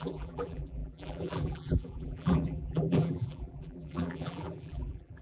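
Small waves slapping against the hull of an aluminum jon boat, giving irregular hollow knocks every second or so over a low rumble.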